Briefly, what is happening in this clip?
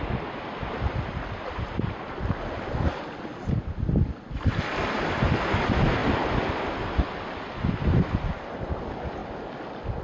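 Wind buffeting the microphone, with waves washing on the shore.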